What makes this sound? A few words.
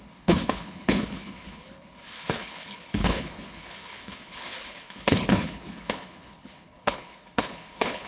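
fireworks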